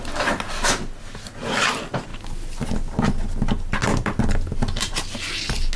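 Paper and a clear acrylic quilting ruler being handled and slid about on a cutting mat: rustling swishes with a few sharp clicks and taps, the sharpest about four and five seconds in.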